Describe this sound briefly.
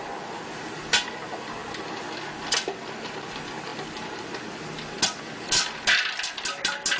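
Popcorn popping in a pot of hot oil under an upturned glass bowl.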